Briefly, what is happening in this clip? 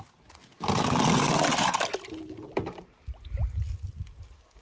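A die-cast toy combine harvester rolls off a ramp into a shallow plastic tub of water.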